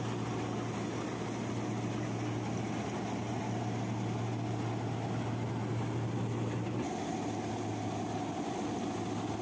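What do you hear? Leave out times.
Mahindra Arjun Novo 605 DI tractor engine, fitted with a turbo, running under load while driving a Vishavkarma-741 straw reaper, with the reaper's mechanism turning.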